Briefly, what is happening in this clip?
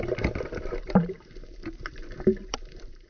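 Muffled water gurgling and sloshing around a camera held under the surface, with scattered knocks and clicks.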